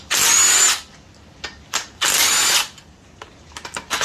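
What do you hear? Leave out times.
Cordless impact driver running in short bursts, backing out the oil pump bolts on a 4.8 L LS engine block.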